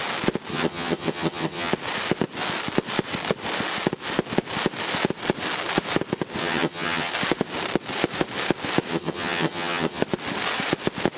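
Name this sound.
fireworks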